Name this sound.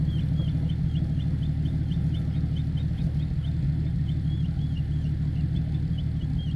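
vehicle engine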